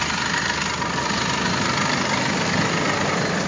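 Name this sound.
street traffic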